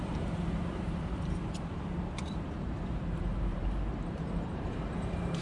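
Steady low rumble with a constant hum, broken by a few faint light clicks.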